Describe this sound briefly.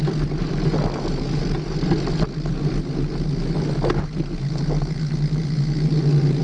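Mountain bike tyres rolling over a wet, muddy dirt trail, with wind on the microphone.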